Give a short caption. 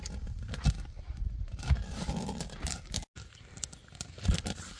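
Hand-turned stone quern grinding wild pistachios: a steady low grinding rumble of stone on stone, broken by irregular sharp clicks and cracks.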